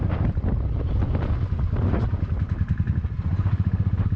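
Motorcycle engine running with a fast, steady low beat as the bike rides slowly, with scattered knocks and rattles from the broken, stony road surface.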